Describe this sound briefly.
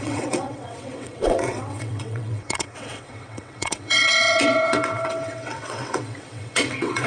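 Steel ladle stirring chunky food in an aluminium pressure cooker: scrapes and knocks of metal on metal.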